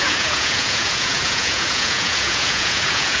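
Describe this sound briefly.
Steady rushing noise of the Tirathgarh waterfall.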